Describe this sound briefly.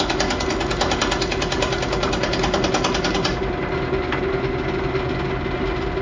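Thompson bowl gouge roughing an out-of-round, unbalanced Leyland cypress blank on a Jet JWL-1236 lathe at about 500 RPM: a rapid, even chatter as the edge hits the high spots each turn, over the lathe motor's steady hum.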